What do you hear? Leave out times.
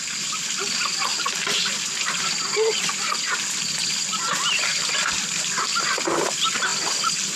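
Domestic fowl calling.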